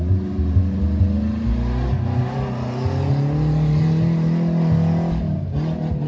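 Modified off-road 4x4's engine revving hard as it drives through deep mud, its pitch falling and rising. It is held high for a couple of seconds, then drops off about five seconds in.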